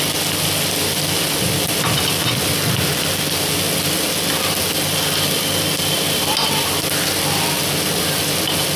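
Kuzhi paniyaram sizzling steadily in hot oil in the wells of a paniyaram pan. A few light clicks come from a spoon knocking the pan as the dumplings are turned over.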